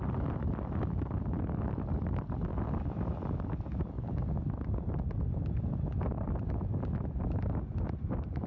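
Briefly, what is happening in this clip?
Heavy wind buffeting the microphone of a camera travelling along a road, a loud low rumble with irregular gusty crackles.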